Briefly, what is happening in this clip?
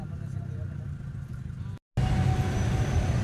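Low rumble of road traffic and vehicle noise.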